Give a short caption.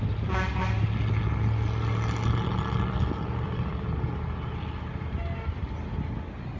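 Horn toots.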